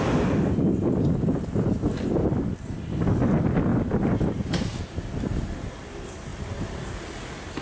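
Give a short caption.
A car pulling away and driving off.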